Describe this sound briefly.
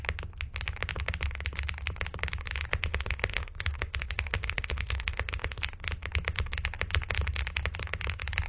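Continuous fast typing on an XVX K75 Pro mechanical keyboard with a CNC aluminium case, XVX Medium Purple switches and Cherry-profile double-shot PBT keycaps: a dense, unbroken stream of keystrokes.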